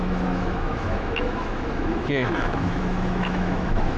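A clear plastic display case being drawn out of a cardboard box, with two light clicks of handling. Underneath runs a steady low mechanical hum.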